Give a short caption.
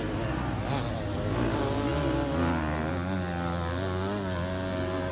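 Several enduro dirt bike engines revving hard and unevenly as the bikes climb a steep, loose dirt hill, their pitch rising and falling over and over.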